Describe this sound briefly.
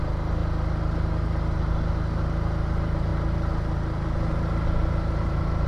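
Motorbike engine running steadily under load while climbing a long, steep uphill grade, with a constant low rumble.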